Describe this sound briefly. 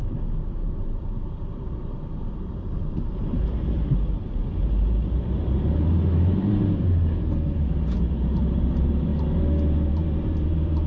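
Car driving in city traffic, heard from inside the cabin.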